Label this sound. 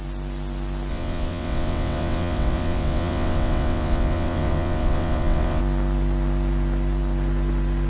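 hum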